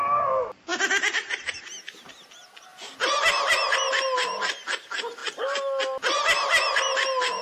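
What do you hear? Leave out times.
A dog crying out in alarm.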